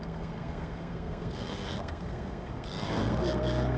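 A boat's engine running steadily under wind and sea noise, with two short spells of hiss in the middle and a louder low rumble coming in near the end.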